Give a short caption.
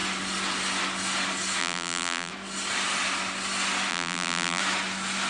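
Hammer mill running and grinding maize kernels: a loud, steady grinding rush over a constant motor hum.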